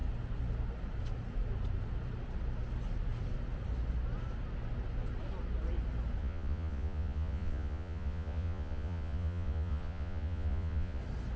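Deep, steady rumble aboard the Maid of the Mist tour boat close to Niagara's Horseshoe Falls: the boat's engine, wind and the roar of the falling water blended together, with faint passenger voices.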